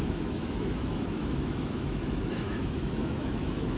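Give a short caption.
LA Metro E Line light-rail train running at speed, heard from inside the car: a steady, unbroken low rumble of wheels on rails and traction motors.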